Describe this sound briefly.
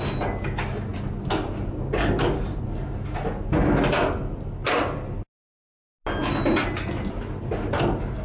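Apartment front door being opened and shut.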